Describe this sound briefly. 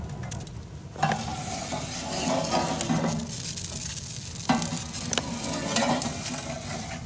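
Wood fire crackling softly inside a homemade steel camping stove, with a few sharp metal knocks as the stove's ash drawer is handled.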